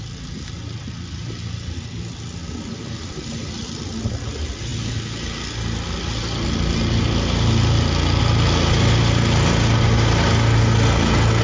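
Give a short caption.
Kingcat ride-on mower running as it drives toward the listener.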